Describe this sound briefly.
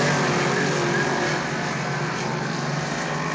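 Dirt modified race cars' V8 engines racing in a pack around a clay oval, the pitch rising and falling as the drivers get on and off the throttle.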